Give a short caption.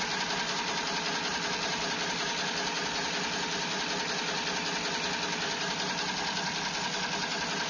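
Automatic jewelry chain-making and welding machine running, a loud, steady, rapid mechanical clatter.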